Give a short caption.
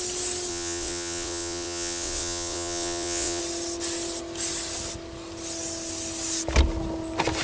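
A cloth rag rubbing and wiping over a truck's molded interior door panel.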